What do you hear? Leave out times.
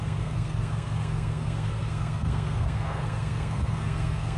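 Steady low engine hum, like a vehicle idling, under a faint even outdoor hiss.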